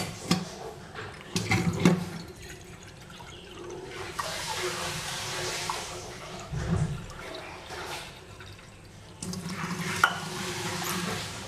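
Kitchen tap running into a stainless steel sink while dishes are rinsed, with several sharp clinks and knocks of metal pots and utensils against the sink.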